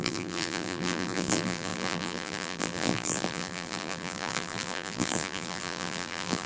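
Scissors snipping off the excess leather at the edge of a cuckoo-clock bellows: three short, sharp snips about two seconds apart, otherwise near silence.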